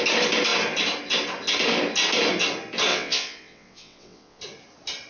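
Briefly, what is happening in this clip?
Metal sliding bolt latch and wire cage door rattling and clanking as a cat paws and pulls at the latch.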